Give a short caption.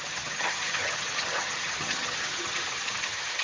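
Chopped onions and ginger-garlic paste frying in hot oil in a wok, a steady sizzle and crackle while a spatula stirs them. The onions are sautéing until soft.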